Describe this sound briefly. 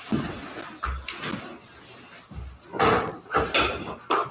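Scattered knocks, clunks and rustling as objects are handled and set down on an altar.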